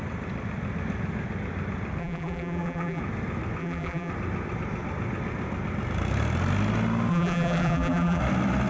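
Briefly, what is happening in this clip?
Diesel tractor engines running under load as one tractor tows another hauling a heavily loaded, stuck sugarcane trolley.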